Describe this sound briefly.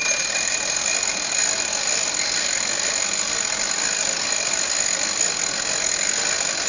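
The clockwork spring motor of a wind-up rotisserie ringing its bell: a rapid, continuous metallic ringing.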